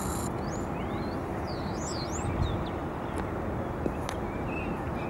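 Steady rumble of an airliner's jet engines at taxi power, with small birds chirping over it in the first half and two sharp clicks a little after four seconds in.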